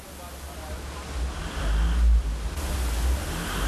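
Low rumble of the Isuzu D-Max V-Cross diesel pickup creeping over a rough, rocky track, heard from inside the cabin; it swells about a second in and eases a little near the end.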